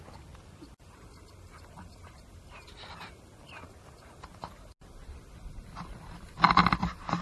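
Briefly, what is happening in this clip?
Water splashing and sloshing in irregular bursts as a person wades through a shallow muddy pond.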